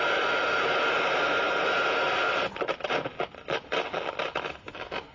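Battery-powered Harvest transistor radio's speaker hissing with loud untuned static and a faint steady tone. The hiss cuts off abruptly about halfway through and gives way to irregular crackles and clicks.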